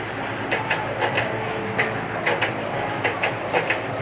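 Light, sharp ticks coming unevenly, often in pairs, about two or three a second, over a faint steady background.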